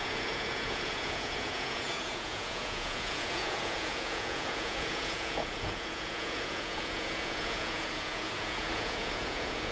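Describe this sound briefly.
Steady noise of heavy rain and wet-road tyre spray heard from inside a moving vehicle, with a faint steady hum of the vehicle running underneath.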